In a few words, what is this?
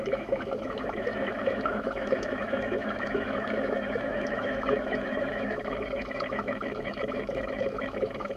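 water bubbling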